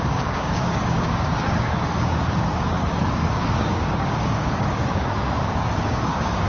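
Outdoor ambience: a high insect chorus that swells and fades about every second and a half, over a low steady rumble.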